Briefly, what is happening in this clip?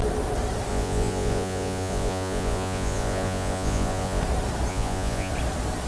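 Common wood pigeon cooing, faint under a steady hiss for most of the time.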